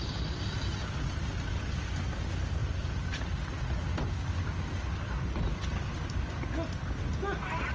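Steady low rumble of idling pickup-truck engines, with a few sharp clicks in the middle.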